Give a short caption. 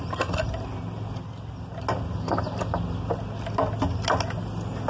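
Hands unscrewing and handling the tethered plastic screw caps of a fuel canister: scattered clicks, taps and short rattles in several bursts, with quiet stretches between.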